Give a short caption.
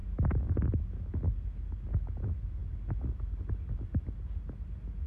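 Handling noise on a handheld phone's microphone while it is carried and panned: soft irregular thumps and knocks over a low steady hum.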